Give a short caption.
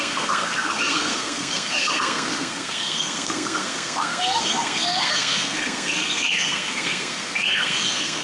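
Outdoor chorus of several birds chirping and trilling over a steady background hiss.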